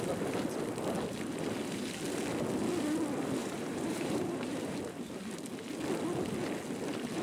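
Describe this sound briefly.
Beehive's Indicator Geyser erupting: a steady rushing and splashing of its water jet, mixed with wind on the microphone.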